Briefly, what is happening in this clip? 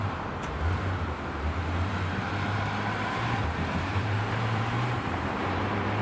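Porsche 911 GT3 RS flat-six running at low revs as it drives slowly by. After a sudden cut, a Ferrari 458's V8 runs at low revs.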